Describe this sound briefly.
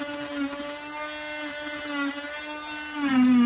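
Wesco oscillating multi-tool running with a steady high whine while carving into a block of wood, its pitch dipping again and again as the blade bites into the wood and the motor slows under load.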